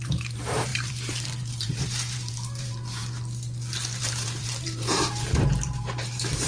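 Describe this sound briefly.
Someone eating by hand in disposable plastic gloves: scattered chewing, crinkling and small crackling sounds.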